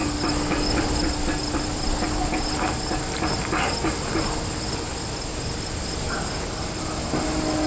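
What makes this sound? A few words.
RC airplane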